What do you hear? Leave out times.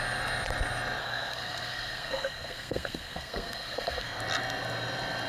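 Underwater sound picked up by a submerged camera during snorkeling: a muffled, steady low hum carried through the water.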